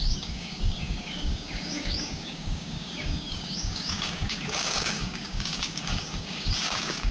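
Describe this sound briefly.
Small birds chirping over and over in short, high notes, over a low buffeting noise on the microphone.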